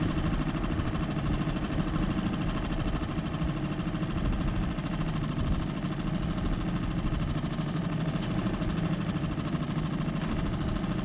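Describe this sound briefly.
An engine running steadily, with no change in speed.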